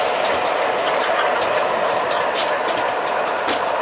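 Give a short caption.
Class 45 'Peak' diesel locomotive, its Sulzer twin-bank 12-cylinder engine running steadily as it moves along the track. Sharp wheel clicks over the rail come through the engine sound.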